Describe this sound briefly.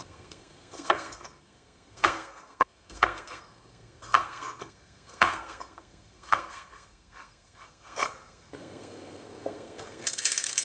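A chef's knife cutting through Shine Muscat grapes onto a plastic cutting board.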